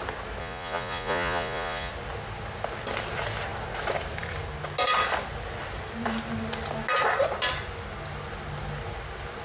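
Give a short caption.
A metal ladle clinking and scraping against a metal cooking pot while stirring chunks of braised pork trotter in thick sauce. The sharp clinks come at irregular moments.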